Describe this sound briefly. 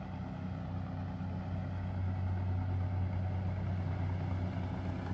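Komatsu D31P crawler dozer's diesel engine running steadily.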